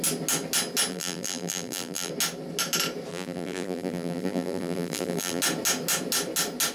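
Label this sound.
hammer on anvil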